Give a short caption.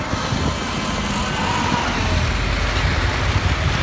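A car rolling slowly along a slushy, snow-rutted street.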